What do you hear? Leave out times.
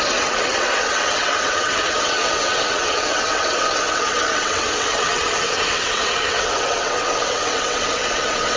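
Handheld electric hair dryer running steadily, a rush of blown air with a steady whine from its motor and fan.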